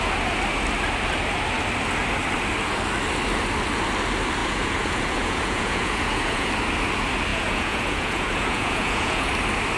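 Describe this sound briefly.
Shallow, rocky mountain river rushing over and between boulders: a steady rush of flowing water.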